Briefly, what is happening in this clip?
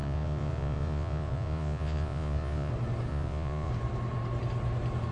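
Volvo B9TL double-decker's rear-mounted six-cylinder diesel and road noise, heard inside the upper deck as a steady low drone.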